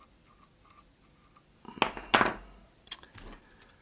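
Small metal hackle pliers set down with a clatter: a quick cluster of sharp metallic clicks about one and a half seconds in, then two lighter clicks about a second later.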